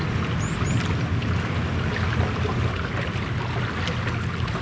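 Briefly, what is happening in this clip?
Steady low hum of distant ship engines carrying across the water, with water lapping and splashing at the shore now and then.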